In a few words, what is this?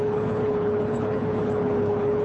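tractor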